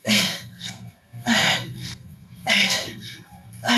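A man breathing out hard through his mouth in time with his crunches: four sharp, noisy breaths, each with a brief grunt, evenly spaced about one and a quarter seconds apart.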